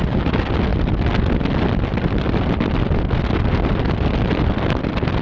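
Heavy wind buffeting on the microphone as a bass boat runs at speed across the lake, its outboard motor buried under the rush of wind. It cuts off suddenly near the end.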